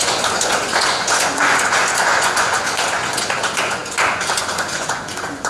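Audience applause, a steady patter of many hands clapping, with a few sharper single claps standing out.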